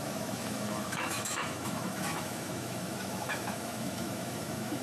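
Vegetables sizzling on a hibachi steel griddle while metal spatulas scrape and clack against the plate, with a quick run of clanks a little over a second in and a few single clicks after.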